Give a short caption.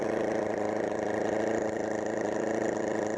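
Enjomor 36cc four-cylinder four-stroke model engine, freshly fitted with new connecting rod bushings, running at a steady idle.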